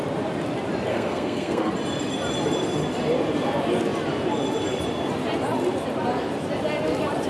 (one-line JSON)
{"title": "Charleroi, Belgique - Winter games", "date": "2018-12-15 14:40:00", "description": "On a completely renewed square, there's a rink. Recording of the young people playing. After I made a walk into the shopping mall. Santa Claus is doing selfies with babies.", "latitude": "50.41", "longitude": "4.44", "altitude": "87", "timezone": "Europe/Brussels"}